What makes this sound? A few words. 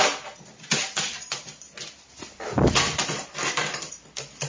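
crow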